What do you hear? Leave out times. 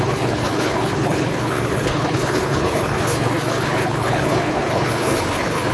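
A steady low hum that holds the same pitch and loudness throughout.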